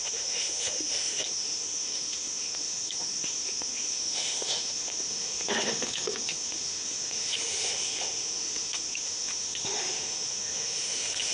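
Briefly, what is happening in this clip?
Insects droning steadily with a continuous high-pitched hum, with scattered light clicks and knocks over it.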